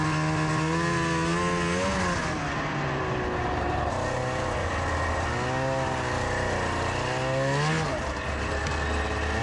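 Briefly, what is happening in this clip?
Two-stroke engine of a 1999 Arctic Cat ZR600 snowmobile running under way.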